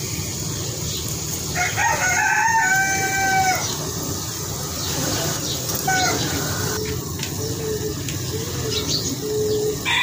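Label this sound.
rooster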